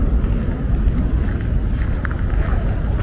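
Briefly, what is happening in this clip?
Low rumble of wind on the microphone in an open garden.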